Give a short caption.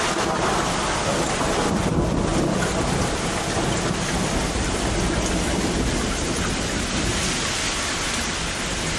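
Heavy, torrential rain pouring steadily.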